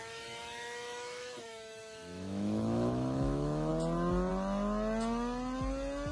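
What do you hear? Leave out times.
2020 BMW S1000RR's inline-four engine through a Spark exhaust, revving under load on a dyno.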